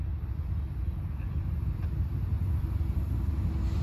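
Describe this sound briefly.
Norfolk Southern GE ES40DC and EMD SD70ACe diesel locomotives approach at the head of an intermodal train.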